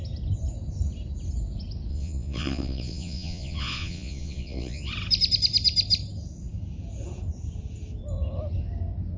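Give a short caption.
Birds of a feeding flock, among them great-tailed grackles and sparrows, chirping and calling, with short chirps and whistles scattered throughout.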